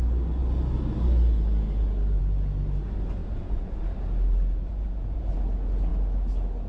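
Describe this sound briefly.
Street traffic.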